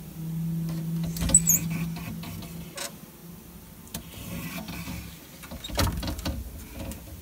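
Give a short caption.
Wooden cupboard doors being opened and handled.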